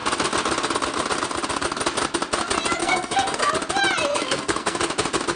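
Pie Face Showdown plastic game buttons being hammered as fast as possible, a rapid, unbroken stream of clicks as the pie arm ratchets toward one player.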